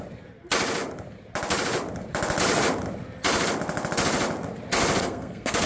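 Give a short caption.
HK33K rifle in 5.56 mm firing.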